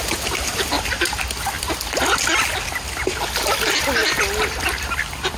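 A flock of mallards quacking and chattering, with many short calls overlapping one another.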